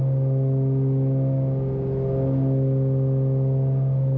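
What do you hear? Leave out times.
Cessna 414A's twin turbocharged Continental six-cylinder piston engines and propellers droning steadily in flight, heard inside the cockpit. The drone is a strong low hum whose upper tones swell and fade.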